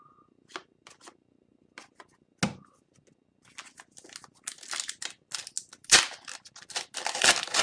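Trading cards clicking and sliding against each other as they are handled. From about three and a half seconds in, the crinkling and tearing of a foil hockey card pack wrapper being ripped open.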